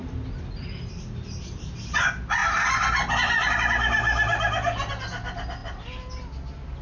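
White-breasted waterhen giving a harsh, rapidly pulsing call about two and a half seconds long, opened by a short scratchy note and sagging in pitch at its end.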